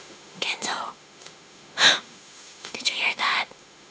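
A person whispering in three short breathy phrases, the middle one the loudest.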